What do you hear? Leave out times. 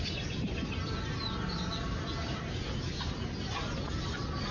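High-pitched chirping and squeaking calls that come in short, rapidly repeated bursts, on and off throughout, with a few brief lower calls.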